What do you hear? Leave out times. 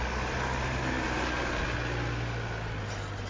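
Road vehicles crossing a railway level crossing: engines running low.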